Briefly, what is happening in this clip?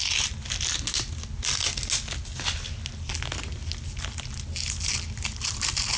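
Adhesive tape being peeled and ripped in irregular crackling tears.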